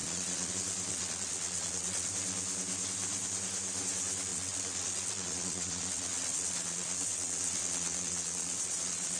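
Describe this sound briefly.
Water-filled ultrasonic tank running with its transducers driven: a steady low buzz under a high hiss, with a thin high whine above it.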